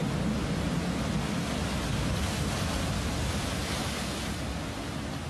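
Ocean swell surging in over a shore of rounded dark boulders and cobbles: a steady roar of surf, with a brighter hiss of foaming water from about two seconds in, lasting about two seconds.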